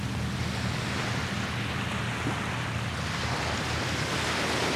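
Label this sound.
ocean waves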